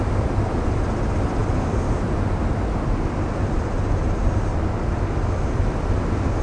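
Ocean surf breaking on a rocky shore: a steady, low rumble of waves with no single break standing out.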